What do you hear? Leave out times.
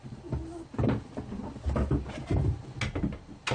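A cat pawing and clambering at a carpeted cat-tree post and platform.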